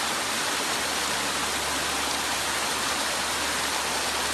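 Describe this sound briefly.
Rushing water of a mountain stream cascading over boulders, a steady rush.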